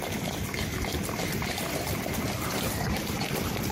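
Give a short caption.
A dog eating wet chicken rice off newspaper: faint chomping and smacking with small irregular clicks, over a soft steady patter of rain.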